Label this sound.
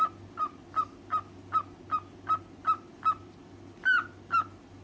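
cockatiel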